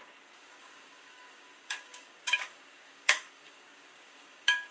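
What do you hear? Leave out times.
A spatula knocking and clinking against a pan while an onion and tomato masala is stirred, over a faint steady sizzle of frying. The knocks come irregularly, about a dozen of them.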